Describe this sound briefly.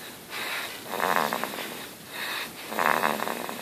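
Sleeping baby snoring, a snore with each breath: four louder snores spaced evenly, with softer breaths between them.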